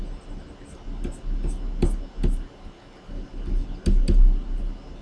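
Stylus pen tapping and stroking on a Wacom Cintiq drawing display: a dozen or so sharp plastic clicks at uneven intervals as short brush strokes are laid down, loudest about three and a half seconds in.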